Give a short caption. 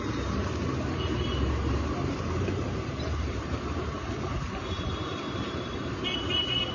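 Steady street traffic rumble.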